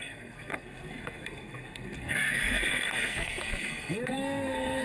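Scuba regulator exhaust bubbling in one burst about halfway through, with a few sharp clicks scattered around it. Near the end a diver's voice hums one steady note through the regulator mouthpiece, rising at the start.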